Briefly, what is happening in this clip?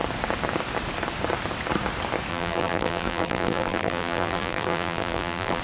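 Steady rain falling, with a dense patter of individual drops hitting nearby surfaces.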